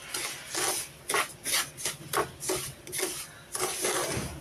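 Wooden spatula scraping and stirring semolina roasting in butter in a nonstick pan: quick rasping strokes, about two or three a second.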